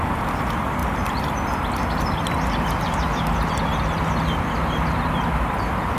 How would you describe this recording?
Although recorded only a few centimetres from the river surface there are almost no audible water sounds. All that can be heard is traffic from the highway on the opposite bank. Actually a canoeist is paddling past but is completely inaudible. The sound is quite clear when listening underwater (next recording).